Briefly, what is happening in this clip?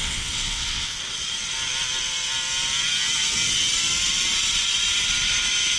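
Racing kart engine under full throttle.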